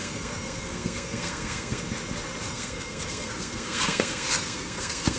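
A graphite pencil scratching faintly on paper in short sketching strokes, with a few louder strokes about four seconds in.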